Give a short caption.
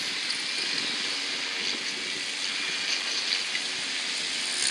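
Light piston-engined helicopter flying past: a steady engine hum under a hiss of rotor and air noise.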